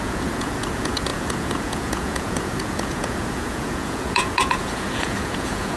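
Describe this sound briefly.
Metal spoon stirring a drink in a steel camp mug, clinking against the mug's sides with a clear ring. A few single taps come first.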